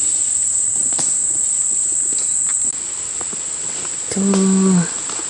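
Woodland insects giving a steady, high-pitched drone. About four seconds in, a brief low hum of steady pitch lasts about half a second and is the loudest sound.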